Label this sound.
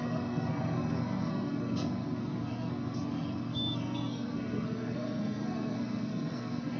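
exhaust fan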